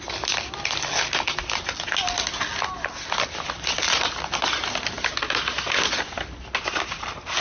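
A mail envelope being torn open and its paper crinkled by hand: irregular crackling and tearing with many small sharp rustles.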